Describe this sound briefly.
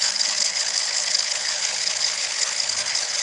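Small electric drive motors of a stunt RC car whining at speed as its wheels spin in dirt and against rocks. The whine cuts out and starts again several times as the throttle is released and reapplied.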